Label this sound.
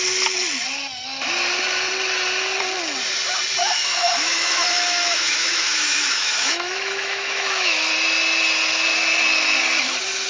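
RC excavator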